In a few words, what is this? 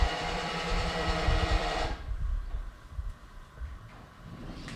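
machine hum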